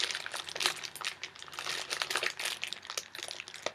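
Clear plastic bag holding a folded piece of linen fabric crinkling as it is handled, a steady run of irregular crackles.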